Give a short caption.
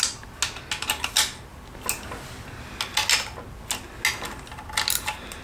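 Irregular metallic clicks and taps of a hand ratchet and tools on the aluminium front of a BMW M62 V8 engine as its bolts are snugged down lightly.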